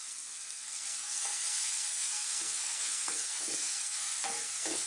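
Sliced onions and garlic paste sizzling in hot sunflower oil in a non-stick frying pan, while a wooden spoon stirs them with a few short scrapes against the pan. The sizzle swells slightly about a second in.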